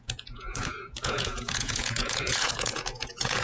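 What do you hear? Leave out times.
Foil Pokémon TCG booster pack wrapper crinkling and being torn open by hand: a rapid run of crackles.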